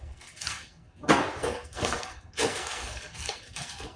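Kitchen clean-up noises: a series of short rustling and scraping bursts from things being handled and gathered up, the loudest about a second in.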